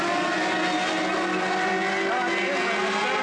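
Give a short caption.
Several micro mod dirt-track race cars running on the track together, their engine notes overlapping and rising and falling as they circle.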